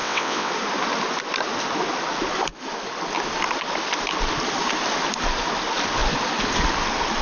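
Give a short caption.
River water rushing, growing louder throughout.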